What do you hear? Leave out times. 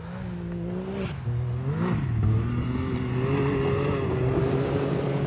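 Can-Am Maverick side-by-side's engine revving up and down as it slides and spins in snow.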